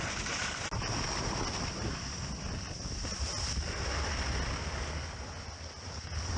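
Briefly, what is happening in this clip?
Skis scraping and carving through soft spring snow on a descent.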